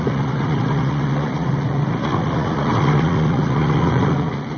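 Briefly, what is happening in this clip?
Engine of a modified Jeep rock crawler running as it climbs over rock ledges, its note rising and falling with the throttle several times.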